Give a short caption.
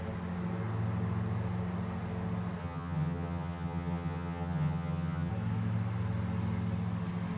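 Steady high-pitched drone of insects such as crickets, over a continuous low rumble.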